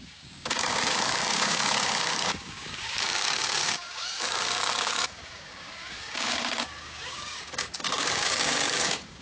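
Cordless power driver driving screws into a carved wooden nameboard to fasten it to a boat's transom, in five short runs, the first the longest.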